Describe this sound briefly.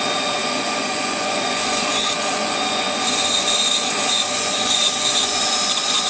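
Band saw running and cutting through a thick block of wood, a steady machine sound with the blade's hiss through the wood.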